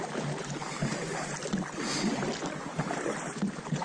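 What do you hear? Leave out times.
Kayak being paddled: the paddle blades splash in and out of the water with irregular sharp knocks, and water sloshes along the hull.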